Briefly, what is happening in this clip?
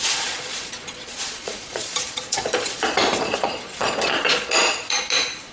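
Pepper mill being twisted to grind black pepper.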